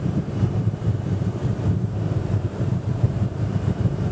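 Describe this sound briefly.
A ski plane's engine and propeller running at a steady drone, with a faint steady high whine above it.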